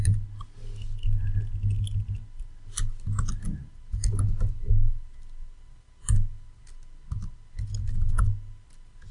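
Typing on a computer keyboard: quiet, irregular key clicks in short runs with pauses between them.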